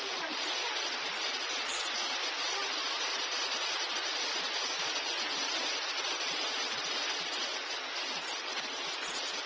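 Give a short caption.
Heavy rain mixed with hail falling on the street and parked cars.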